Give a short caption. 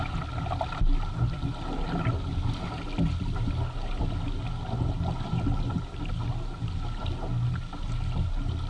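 Water rushing and splashing along the hull and outrigger floats of a Hobie Tandem Island sailing kayak under way, with wind rumbling on the microphone. A few sharper slaps stand out.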